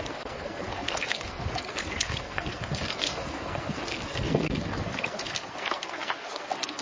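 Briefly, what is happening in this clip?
Steady rush of running stream water with scattered short splashes and wet clicks from live Siamese spiny eels squirming and being handled in water, and a few low thumps.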